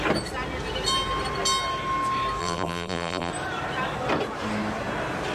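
Mine ride train cars rolling along the track, with sharp wheel clicks over the rail joints about once a second over a steady rumble. A steady high tone sounds for about two seconds, starting about half a second in.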